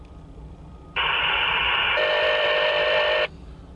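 Diesel locomotive air horn sounding one steady blast of about two seconds, starting about a second in and cutting off sharply; the chord grows fuller about halfway through.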